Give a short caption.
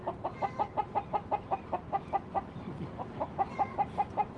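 Domestic hen clucking rapidly in two quick runs of about a dozen clucks each.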